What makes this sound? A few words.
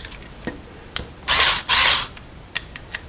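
electric screwdriver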